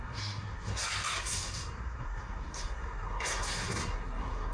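Irregular knocks and clatters of hand tools being handled, louder in a cluster about a second in and again near four seconds, over a steady low hum.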